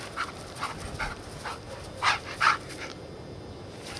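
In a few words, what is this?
dog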